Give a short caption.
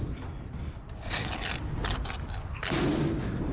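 Stunt scooter riding ramps: wheels rolling and rumbling over the ramp surface.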